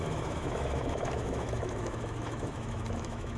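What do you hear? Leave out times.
Golf cart driving along with its engine running steadily.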